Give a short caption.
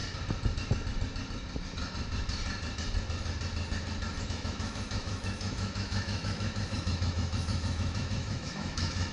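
A 1955 John Deere 40S tractor's two-cylinder engine running as the tractor is driven along, with a steady, even string of firing pulses.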